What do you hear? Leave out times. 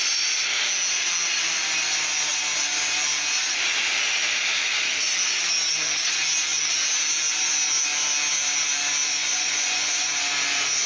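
Electric angle grinder grinding a weld bead down on a steel tube: a steady high whine over a grinding hiss, its pitch wavering as the disc is pressed into the metal.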